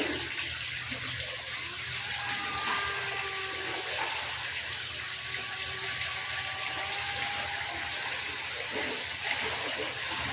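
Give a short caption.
Steady rushing outdoor hiss, with a faint thin whine that comes and goes and drifts slightly in pitch: the electric motor of a distant Sky Surfer X8 plus RC plane.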